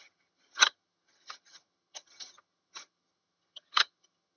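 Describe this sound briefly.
Paper rupiah banknotes handled and sorted by hand: short crisp rustles and flicks of the notes, with several louder sharp clicks among them, coming irregularly with brief quiet gaps between.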